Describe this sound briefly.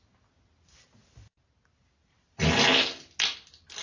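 Farting.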